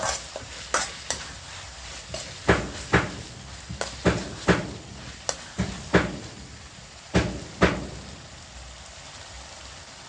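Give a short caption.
A metal ladle stirring food frying in oil in a steel wok: clusters of sharp scrapes and knocks of the ladle against the pan over a steady sizzle, with short pauses between bouts of stirring.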